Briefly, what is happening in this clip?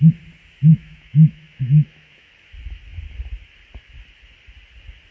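Male blue grouse hooting in display.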